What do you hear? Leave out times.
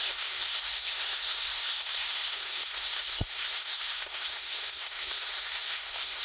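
Boneless chicken thighs frying in hot olive oil in a pan: a steady, even sizzle.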